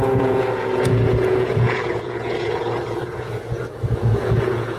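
Aerobatic biplane's piston engine and propeller droning overhead. The steady pitched drone sinks slightly and fades in the first second or so, leaving a rougher, fainter engine noise with irregular low bumps from wind on the microphone.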